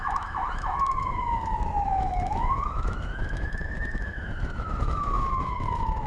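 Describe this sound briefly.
Fire department emergency vehicle's siren heard from inside the cab while the vehicle responds to a call.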